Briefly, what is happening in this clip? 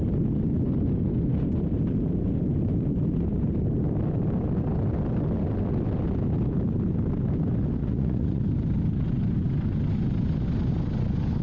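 Helicopter in steady flight: a loud, even rush of rotor and engine noise that holds without a break.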